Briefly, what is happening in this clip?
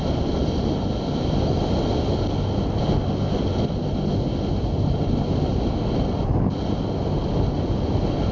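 Steady wind rumble on the microphone of a camera carried on a road bike riding at speed, mixed with road noise.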